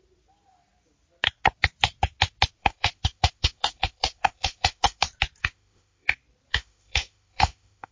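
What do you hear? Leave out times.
Hammerstone striking a stone axe blank held on an anvil rock, shaping the axe head: sharp stone-on-stone clicks.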